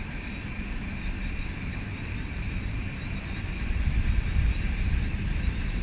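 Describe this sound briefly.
Night insects such as crickets trilling steadily in chorus: a high, fast-pulsing trill over a lower continuous buzz.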